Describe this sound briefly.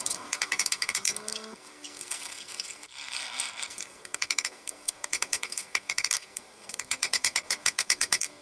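Hammer striking the steel tang of an antique drawknife on a steel anvil.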